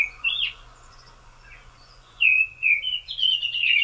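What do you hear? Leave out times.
Wild songbirds singing.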